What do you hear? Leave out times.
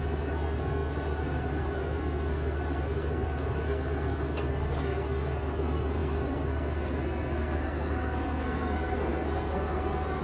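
A tractor's diesel engine idling steadily with a deep, even hum.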